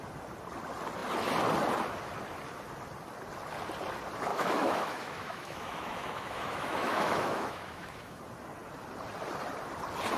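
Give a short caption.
Small waves breaking and washing up on a sandy beach.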